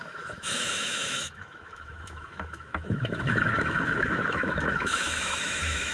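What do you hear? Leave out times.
Scuba diver's own breathing through a regulator underwater.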